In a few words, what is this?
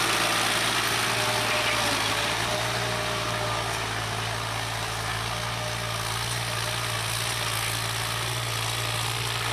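tractor engine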